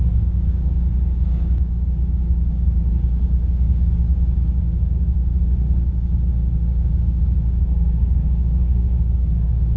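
Nissan 240SX drift car's engine idling steadily, heard from inside its stripped, roll-caged cabin: a low, even drone with no revving.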